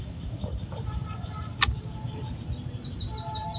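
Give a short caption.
A cast with a spinning rod.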